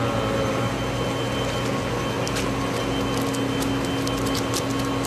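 Steady machine hum and rushing of a shrimp pond's aeration equipment, the water churning with foam. Scattered light clicks come in over the second half.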